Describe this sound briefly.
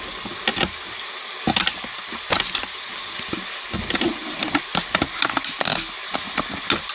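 Irregular clicks and knocks of things being handled on a kitchen counter, with low rumbling bumps as the camera is moved.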